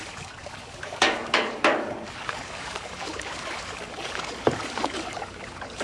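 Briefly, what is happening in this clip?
Kayak paddling on open water: steady swish and splash of paddle strokes, with a few sharper splashes and knocks.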